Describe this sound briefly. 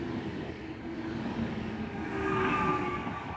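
Electric multiple-unit passenger train passing close by a platform: rail and wheel rumble under a whine of several steady tones.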